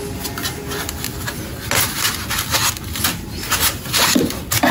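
Light handling noise of a figure accessory being lifted out of a box's packaging tray: a few soft clicks and scrapes, with one sharper knock about four and a half seconds in.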